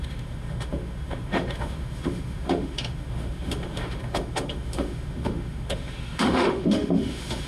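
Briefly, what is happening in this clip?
A screwdriver working a screw at the sheet-metal mounting bracket of a boiler's control transformer, with light scattered clicks and scrapes of metal and wire handling over a steady low hum.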